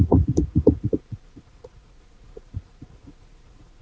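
A brief, faint chuckle heard over a video call: a quick run of soft breathy pulses in the first second or so, then a couple of faint ticks.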